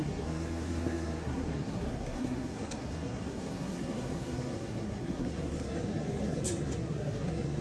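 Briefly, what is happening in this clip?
A bus's engine and electric cooling fan running, heard inside the passenger cabin as a steady drone with a few sharp rattling clicks.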